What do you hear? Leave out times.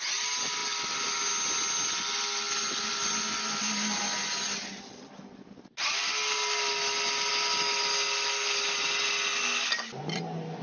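Corded electric jigsaw cutting pallet boards.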